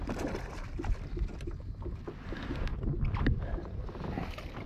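Water splashing around a kayak as a hooked bass is fought at the side, over a steady rumble of wind on the microphone, with scattered sharp knocks and clicks that are loudest a little past the middle.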